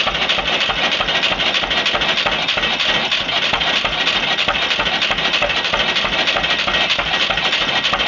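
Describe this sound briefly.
6 hp Fairbanks Morse throttle-governed gas engine on a half-scale Otto friction-drive tractor running steadily while belted to a circular sawmill, with a quick, even beat of metallic clattering strokes.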